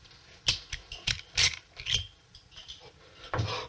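Small metallic clicks and scrapes of rifle parts being handled and pulled apart, about five sharp clicks in the first half.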